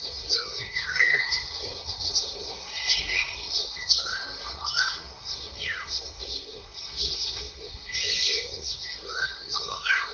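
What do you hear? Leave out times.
Wild birds singing: short fluty whistled phrases of black-naped orioles, a pair calling back and forth, over continuous high chirping of small birds.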